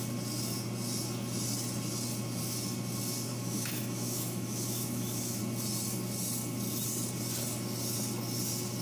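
Servo snake robot made of nine Dynamixel servos crawling in a worm-style wave: a quick, even rhythmic rasping from its servos and body scraping the floor, over a steady low hum, with one sharp click about four seconds in.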